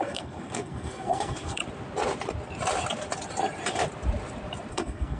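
A person sipping and slurping from a steel bowl, with irregular lip smacks and small clicks.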